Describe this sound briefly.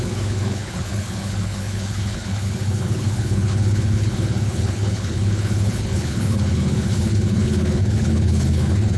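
Home-built popcorn machine running.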